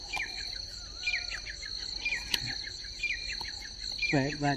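Steady high-pitched drone of insects, with short chirps repeating about once a second above it. A man's voice speaks briefly near the end.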